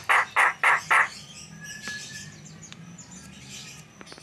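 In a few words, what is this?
myna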